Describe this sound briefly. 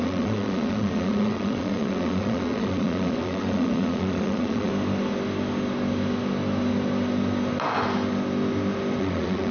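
Steady hum of kitchen machinery.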